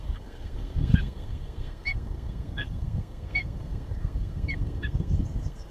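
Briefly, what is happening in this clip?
Osprey calling faintly.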